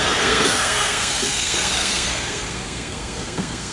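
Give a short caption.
Durango & Silverton No. 481, a K-36 2-8-2 steam locomotive, hissing steam as it stands on the turntable. The hiss swells and eases.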